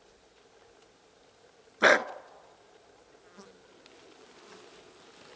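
A bushbuck gives a single loud, harsh alarm bark a little over one and a half seconds in, the call it makes on spotting a stalking leopard.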